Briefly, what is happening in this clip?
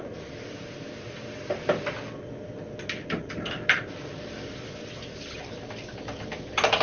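Water running and spraying in a laboratory sink, with knocks and clatter as gear is handled and set down.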